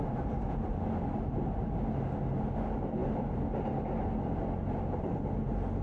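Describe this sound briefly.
Shin-Keisei 8900 series electric commuter train, renewed with Mitsubishi IGBT VVVF control, heard from inside the car while running between stations: a steady, loud rumble of wheels on rail with a faint steady high tone above it.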